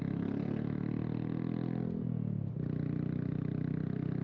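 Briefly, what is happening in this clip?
Honda Grom's single-cylinder four-stroke engine pulling uphill under load through aftermarket slip-on mufflers.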